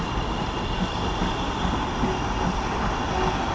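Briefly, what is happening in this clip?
LMS Ivatt Class 4 2-6-0 steam locomotive 43106 and its goods wagons rolling slowly past close by, with a steady rumble of running gear and wheels on the track that grows louder as the engine comes level.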